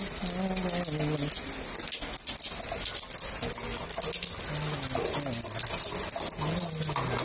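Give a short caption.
Heavy rain falling on wet concrete paving: a steady hiss dense with the patter of individual drops.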